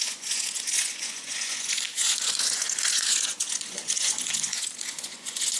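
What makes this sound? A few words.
crinkling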